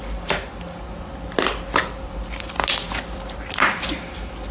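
Pink homemade sand slime being poked and pulled apart by hand, giving a handful of short, sharp snapping and crackling pops, the loudest near the end.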